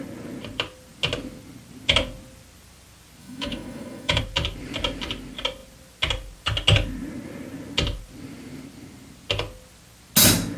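Light clicks of the Elektron Digitakt's step keys being pressed one after another at an uneven pace, as tom trigs are entered into the pattern. Near the end, loud drum hits from the Digitakt as the pattern starts playing.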